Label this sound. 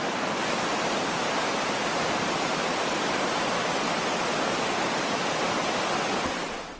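stream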